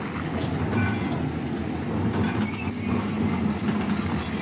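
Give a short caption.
Loud, steady din of heavy machinery working rock: a Hyundai crawler excavator's diesel engine running under load, with continual rattling clatter of rock.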